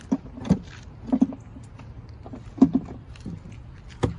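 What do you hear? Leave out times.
Handling noises on a Mercury 9.9 outboard motor and the aluminum boat it is mounted on.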